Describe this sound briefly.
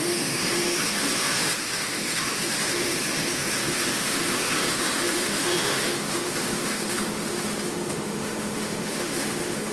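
A round-stick machine for broom and shovel handles is running.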